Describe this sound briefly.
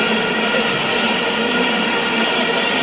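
Football stadium crowd noise carrying a steady drone of many horns blown at once.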